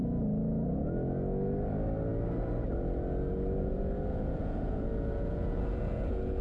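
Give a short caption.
2020 Shelby GT500's supercharged 5.2-litre V8 at wide-open throttle, heard from inside the cabin.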